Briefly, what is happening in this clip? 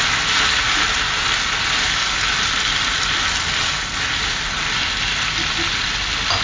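Spaghetti and shrimp sizzling in a nonstick frying pan while being tossed with chopsticks.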